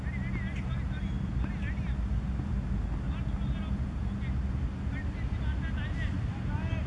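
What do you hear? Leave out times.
Steady low machine-like hum, with faint distant voices calling now and then over it.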